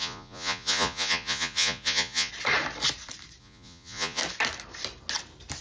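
A deck of oracle reading cards being shuffled by hand: a run of quick, irregular papery flicks and taps, with one sharper snap near the middle, a short lull, then more shuffling.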